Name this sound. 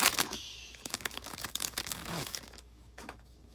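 foil wrapper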